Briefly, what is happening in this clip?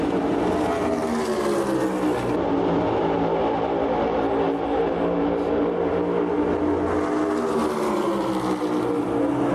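A pack of NASCAR Cup Series stock cars racing at full speed, the loud, steady drone of many V8 engines together. Several times the pitch slides slowly down as cars go past.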